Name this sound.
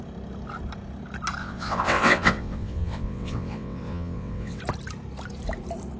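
water splashing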